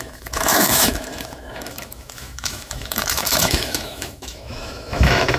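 Foil wrapper of a Topps baseball card pack crinkling and tearing as the pack is opened and the cards are slid out. The loudest crinkle comes about a second in, with softer rustles of wrapper and cards after it.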